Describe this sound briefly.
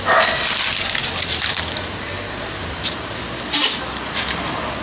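Small hand scoop digging and scraping through loose potting soil in a basin.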